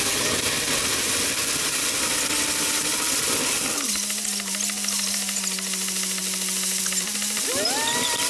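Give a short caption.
Car driving in heavy rain, heard from inside the cabin: a steady hiss of rain and wet tyres with the engine note rising and falling as the car changes speed.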